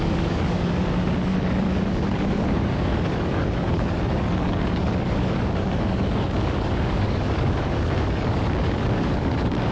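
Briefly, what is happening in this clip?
Onboard sound of an open-wheel formula race car at speed.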